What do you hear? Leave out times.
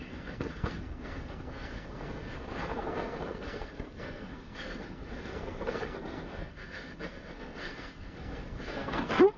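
Downhill mountain bike ridden fast over rocky trail: a steady clatter of tyres, chain and suspension knocking over rocks, with wind on the microphone.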